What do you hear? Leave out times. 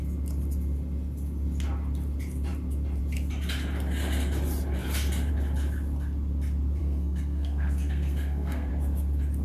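Heat-shrink tubing and thin wire being cut and worked by hand with pliers.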